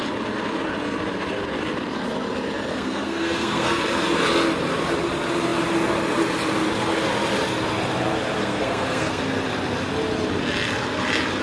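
Several sport-truck race engines running hard at speed around an asphalt oval, a continuous engine drone whose pitch shifts as trucks pass.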